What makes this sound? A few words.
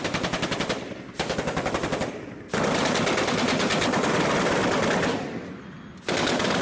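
machine gun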